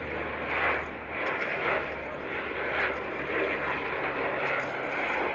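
Lockheed C-130 Hercules four-engine turboprop transport passing overhead on landing approach: a steady drone of propellers and engines with a low hum underneath, swelling slightly a couple of times.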